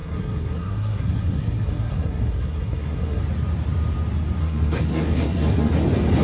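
D19E diesel-electric locomotive approaching with a steady low engine drone; about four and a half seconds in, the clatter of wheels on the rails sets in suddenly and grows louder as the train comes past.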